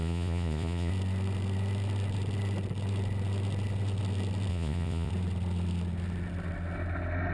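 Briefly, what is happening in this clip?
Two-stroke motorized-bicycle kit engine fitted with a reed valve, running steadily under throttle while riding.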